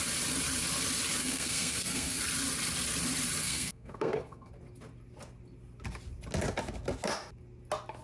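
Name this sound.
kitchen tap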